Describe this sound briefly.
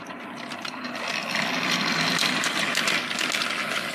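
Battery-powered Trackmaster Revolution Gordon toy engine running along plastic track, a rattling whir of its motor and gears.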